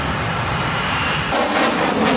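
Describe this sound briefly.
F-35B Lightning II hovering on its F135 jet engine and shaft-driven lift fan.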